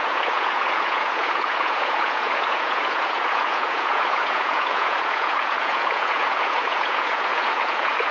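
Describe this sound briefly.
Small stream trickling over a rock ledge into a shallow pool: a steady, even splashing.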